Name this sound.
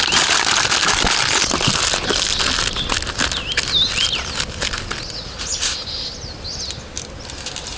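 rustling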